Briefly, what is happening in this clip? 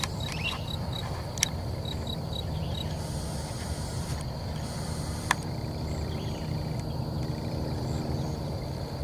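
Insects chirping steadily in a quick, even pulse over a low rumble of wind and movement on the microphone, with a wild turkey gobbling.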